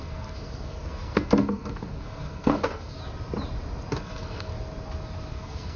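Steady low outdoor rumble, with a few short knocks and clatters, the loudest about one and a half seconds in and just under three seconds in.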